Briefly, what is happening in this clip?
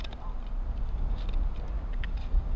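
A knife blade shaving thin curls off a wooden stick in short strokes, under a gusty low rumble of wind on the microphone.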